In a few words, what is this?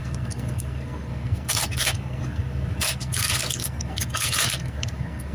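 plastic bag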